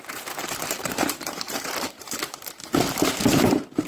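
Clear plastic wrapping crinkling as it is handled around the yellow batteries and charger of a cordless drill kit. The crackling is loudest a little after three seconds in.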